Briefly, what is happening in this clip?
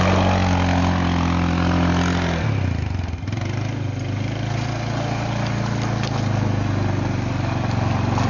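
1999 Kawasaki Prairie 400 ATV's single-cylinder four-stroke engine running on its freshly rebuilt carburetor as the quad is ridden.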